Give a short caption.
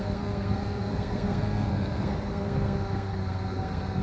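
The motors and propellers of a HobbyKing Nova quadcopter, heard close from its onboard camera, hum steadily with several pitches at once.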